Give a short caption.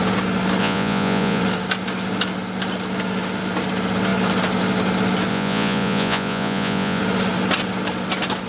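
John Deere 2038R compact tractor's three-cylinder diesel running at a steady throttle as it powers the 270B backhoe, with scattered clanks and scraping from the trenching bucket working in the trench.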